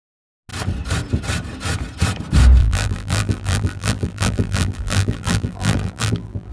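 A mooli (white radish) being grated on a metal box grater: rapid rhythmic scraping strokes, about four a second, starting about half a second in and cutting off shortly before the end, with one heavier stroke and a low thump about two and a half seconds in.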